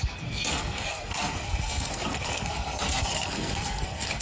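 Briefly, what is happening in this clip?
Racing pigeons taking off from transport trucks: wing flutter with scattered sharp clacks, over a low wind rumble on the microphone.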